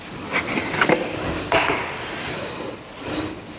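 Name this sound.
pepper shaker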